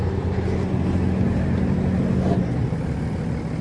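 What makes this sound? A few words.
tractor engine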